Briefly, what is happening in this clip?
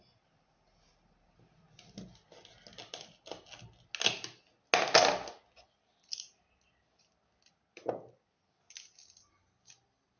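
Irregular knocks, taps and clicks of cassava being cut and handled: a kitchen knife and cassava pieces set down and picked up on a plastic cutting board, with quiet gaps between.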